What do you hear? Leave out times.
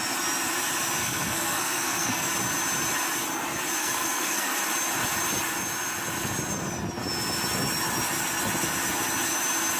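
Homemade turbocharger burn barrel running on unfiltered waste oil.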